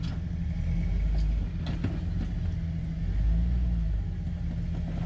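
Jeep Wrangler TJ's engine running at low revs in low-range crawl, a steady low rumble that rises and eases slightly with the throttle, with a few light knocks as it works over the boulders.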